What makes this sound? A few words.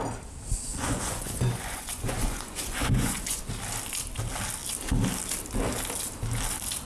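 dough mixing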